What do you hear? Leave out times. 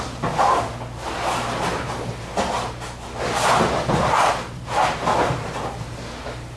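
A person rolling and switching hips on a foam floor mat.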